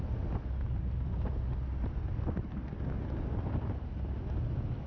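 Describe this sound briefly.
Wind buffeting the microphone over a steady low rumble from a moving vehicle, with scattered short crackles.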